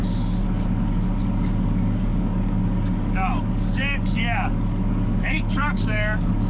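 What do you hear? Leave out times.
A man talking over the steady drone of a tractor engine, heard from inside the cab.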